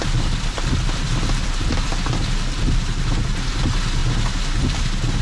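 Heavy rain on the roof and windshield of a stationary Tesla, heard from inside the cabin: a steady low rumble with scattered drops ticking.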